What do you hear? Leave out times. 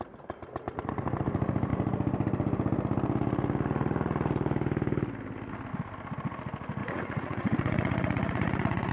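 Nitro RC motorbike's small two-stroke glow engine (an OS 20 aircraft engine) running hard, with a dense, rapid, muffled buzz.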